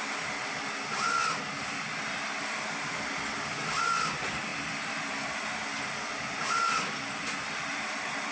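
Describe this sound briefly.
UV flatbed printer printing on acrylic: a steady running hum.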